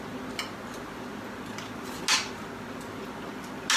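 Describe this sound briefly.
Spoons and forks clinking against plates and bowls during a meal.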